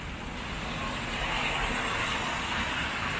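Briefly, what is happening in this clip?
City street ambience in the rain.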